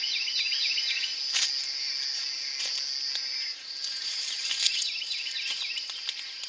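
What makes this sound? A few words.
birds and insects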